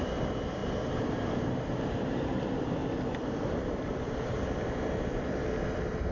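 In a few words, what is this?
scooter engine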